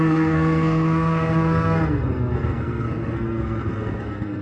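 Sachs Speedjet RS scooter engine held at full throttle at a steady high pitch, then the throttle is closed about two seconds in and the revs fall away to a lower running sound.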